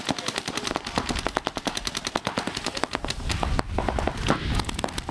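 Several paintball markers firing at once, a dense, rapid rattle of overlapping shots, many a second.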